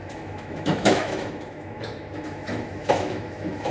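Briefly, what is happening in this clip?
Plastic grocery bags and packaging rustling and crinkling as items are handled and put away, with light knocks and clicks of things set down, over a faint steady hum.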